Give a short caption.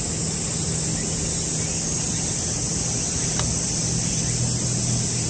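A steady, high-pitched chorus of insects droning without a break, with a faint low hum beneath it and a few soft ticks.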